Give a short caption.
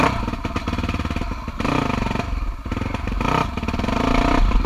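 Honda Tornado enduro bike's single-cylinder four-stroke engine revving up and down while being ridden over rock, with the bike clattering and thudding over the rough ground.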